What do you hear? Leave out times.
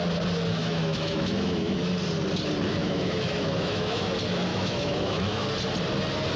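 Several motorcycle engines at racing speed, their pitches swooping up and down as the riders rev and shift, overlapping one another throughout, over a steady hiss.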